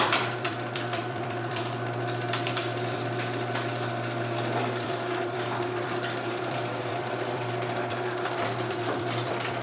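LiftMaster 1/3 hp chain-drive garage door opener starting up after a few clicks, then running steadily as its motor and chain haul the door up. Its open force is now just high enough to lift the door.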